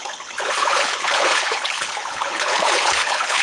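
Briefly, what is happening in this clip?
Swimming-pool water splashing and sloshing as people thrash about in the shallows.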